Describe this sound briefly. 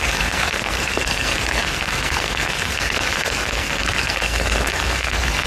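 Steady rain falling on wet asphalt: a constant hiss dense with the ticks of individual drops hitting the water-covered surface, with a low rumble underneath.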